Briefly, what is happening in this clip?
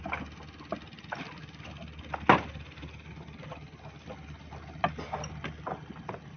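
Footsteps and irregular knocks on a wooden plank walkway.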